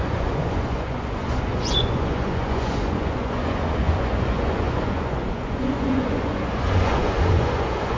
嘉和, Jiahe, Fangshan Township - In the village of Haiti
In the village of Haiti, traffic sound, Sound of the waves, birds sound
Zoom H2N MS+ XY
Pingtung County, Taiwan, 24 April 2018